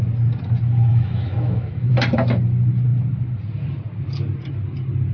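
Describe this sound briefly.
A few sharp metallic clicks from hand tools working the rocker-arm tappet adjusters of a Suzuki Mehran F8 engine during a valve clearance setting, over a steady low hum.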